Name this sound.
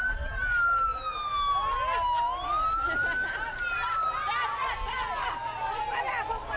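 siren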